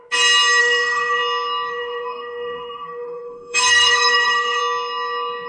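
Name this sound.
bell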